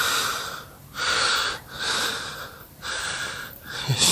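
A person breathing heavily close to the microphone: about five breaths, roughly one a second.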